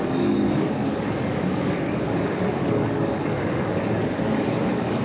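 Steady hubbub of a crowd in a busy indoor public space: many overlapping voices with scattered light clicks and clatter.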